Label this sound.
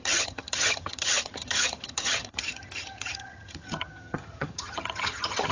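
pouring water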